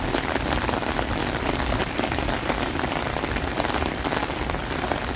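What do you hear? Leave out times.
Heavy rain pouring onto a wet concrete court and standing water, a dense, steady patter of drops.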